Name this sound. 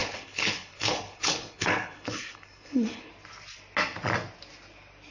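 knife chopping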